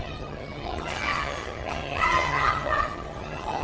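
High-pitched raised voices echoing in a large sports hall over a background din of chatter, loudest about halfway through.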